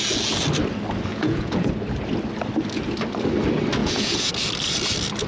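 Wind buffeting the microphone over water slapping against a small boat's hull, with scattered knocks and clicks. The sharpest knock comes about a second in.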